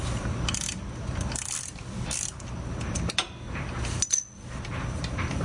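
A hand tool turning out a screw from a motorcycle's oil filter cover: a few scattered metallic clicks and scrapes over a steady low hum.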